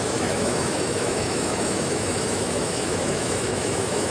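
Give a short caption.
Robotic STT short-circuit MIG welding arc laying the root pass on a steel pipe: a click as the arc strikes.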